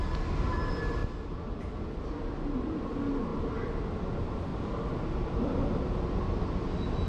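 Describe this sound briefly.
Subway station ambience heard from the concourse: a steady rumble with a few held humming tones, in keeping with a metro train running on the tracks below.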